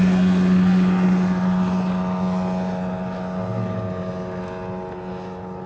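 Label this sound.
model airplane engine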